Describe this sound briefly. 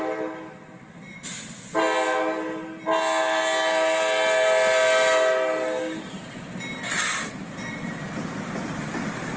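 Norfolk Southern freight locomotive's multi-note air horn sounding a grade-crossing signal: a long blast, a short one.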